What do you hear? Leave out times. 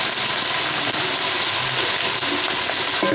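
Sliced green chillies, garlic and ginger sizzling in hot oil in a wide metal pan, stirred with a spatula that scrapes and clicks against the pan.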